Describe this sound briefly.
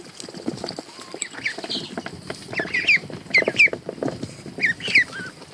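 American Pekin ducklings peeping, many short high calls scattered throughout, over continual scuffling and rustling of the wood-shaving bedding as they move about.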